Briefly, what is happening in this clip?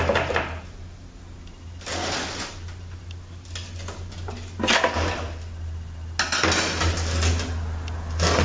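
Metal transmission parts being worked and handled as a THM-125C transmission cover is freed from the case.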